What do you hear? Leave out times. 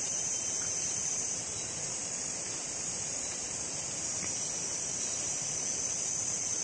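Steady, high-pitched chorus of forest insects, several layers of shrill trilling that shift slightly in strength now and then.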